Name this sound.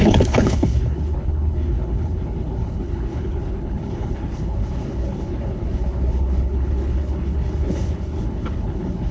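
food packaging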